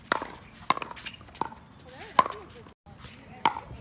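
Pickleball paddles hitting a hard plastic pickleball in a fast rally: about five sharp pops, roughly two-thirds of a second apart, the loudest about two and a half seconds in.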